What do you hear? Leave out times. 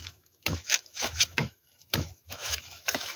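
Dry leaves and soil crackling and scraping as a gloved hand and a machete dig at the base of a bamboo shoot, with irregular sharp knocks and clicks.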